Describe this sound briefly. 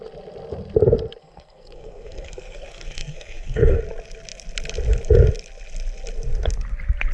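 Muffled water sloshing and gurgling around an action camera in the sea, with faint crackling above it and three louder low whooshes.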